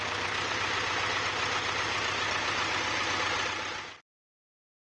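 Air-cooled Deutz diesel engine idling steadily. The sound cuts off suddenly about four seconds in.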